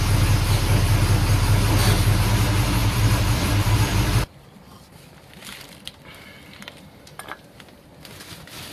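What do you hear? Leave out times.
Ford XW Falcon's engine running as the car drives slowly into the garage, a steady low rumble that grows louder as it comes close.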